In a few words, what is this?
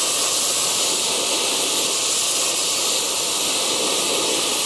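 gas torch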